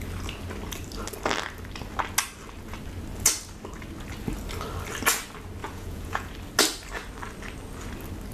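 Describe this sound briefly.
Loud, close-up wet eating sounds of a ripe Jamaican mango being bitten and sucked off its skin and seed: irregular sharp mouth smacks and juicy slurps, a few much louder than the rest.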